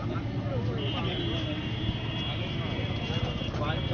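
A motor engine running with a steady low rumble, together with street noise and faint voices. A steady high-pitched tone comes in about a second in and holds for nearly three seconds.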